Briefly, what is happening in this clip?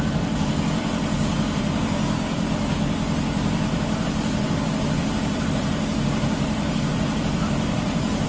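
Steady low hum with a faint hiss, even and unchanging, with no snoring breaths standing out.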